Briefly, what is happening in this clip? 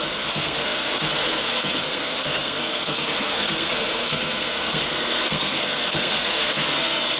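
1955 Brown & Sharpe No. 2 universal milling machine running under power feed, its 5-inch carbide-tipped shell mill turning at about 95 rpm through a face cut. A steady mechanical whir from the spindle and feed gearing.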